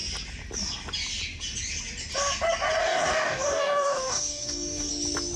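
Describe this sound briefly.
Domestic chickens.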